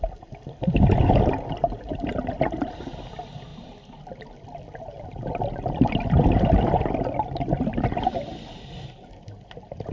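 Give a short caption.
Scuba diver breathing through a regulator underwater.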